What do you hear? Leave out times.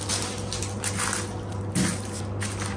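Groceries being unpacked by hand: plastic shopping bags rustling and crinkling, with a scatter of sharp knocks as items are set down on a glass tabletop.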